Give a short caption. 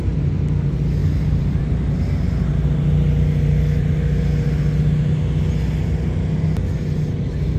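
Motor vehicle engines running steadily.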